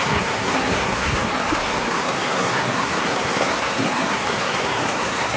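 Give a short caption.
Shallow stream flowing over stones, a steady rushing and babbling of water.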